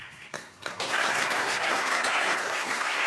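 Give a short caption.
Snooker balls clicking as a shot is played.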